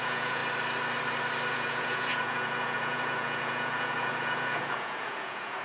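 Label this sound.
lathe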